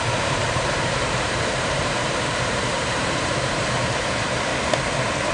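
Steady rushing hiss of a small rock waterfall spilling into a pond, with one brief click about four and a half seconds in.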